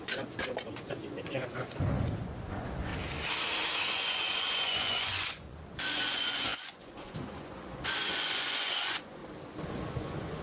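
Cordless drill boring a dowel hole through a mortise-and-tenon joint in a sapele door frame, in three runs: a long one about three and a half seconds in, then two shorter ones, each with a thin whine over the cutting noise. Light knocks and clicks come before the drilling.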